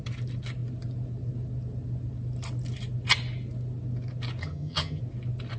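Spoon scooping avocado slices out of the skin into a salad bowl: scattered faint clicks and scrapes, with one sharper click about three seconds in, over a steady low hum.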